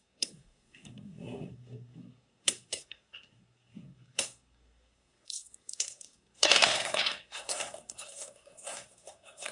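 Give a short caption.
Sharp clicks of small magnetic balls snapping against each other.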